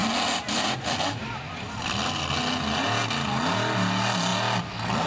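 Monster truck engine running and revving, its pitch rising and falling in steps.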